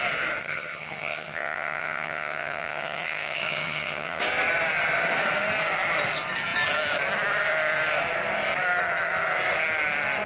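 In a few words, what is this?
sheep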